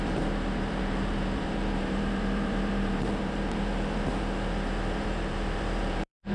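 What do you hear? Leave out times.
A vehicle engine running steadily at idle.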